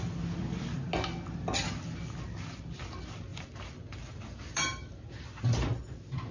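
Steel spoon stirring halved green chillies through oily pickle masala in a stainless steel kadai. Scrapes and clinks of metal on metal come now and then, the loudest a little before four and a half seconds in.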